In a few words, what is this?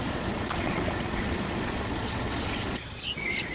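birds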